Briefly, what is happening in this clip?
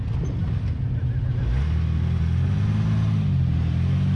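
Ford Bronco II's engine revving under load as it climbs a rock ledge.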